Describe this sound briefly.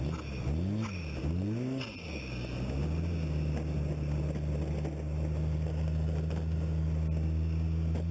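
Turbocharged 2012 Arctic Cat M1100 snowmobile's four-stroke three-cylinder engine revving up and down in quick blips.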